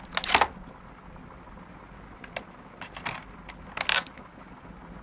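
Crinkling and rustling of a remote control's box and plastic wrap being handled, in two short louder bursts about half a second in and about four seconds in, with a few light clicks between.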